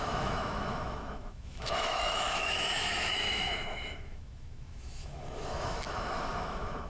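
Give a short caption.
A man breathing deeply and audibly through a stretch.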